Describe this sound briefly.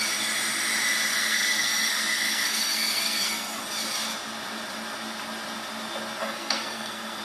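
Laguna woodworking bandsaw running and cutting along a curved line through a thick block of wood. It runs steadily.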